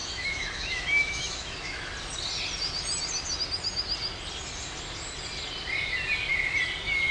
V Rokli, Radčice, Liberec, Česko - Dawn chorus
Early morning in the garden on the slopes of Jizera Mountains.